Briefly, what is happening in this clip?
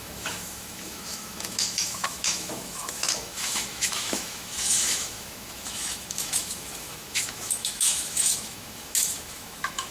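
Irregular clicks, taps and rattles of cable plugs and connectors being handled and pushed into the sockets on the back panel of a laser welding machine.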